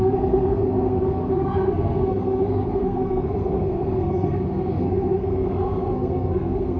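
Dubai Metro train running between stations, heard from inside the car: a steady rumble with an even, unchanging electric hum that holds its pitch throughout.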